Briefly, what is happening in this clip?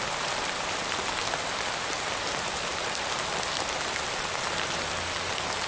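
Steady rain falling, with scattered sharp hits of individual drops.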